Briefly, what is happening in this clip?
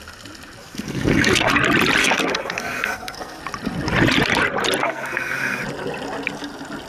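Scuba diver breathing through a regulator underwater.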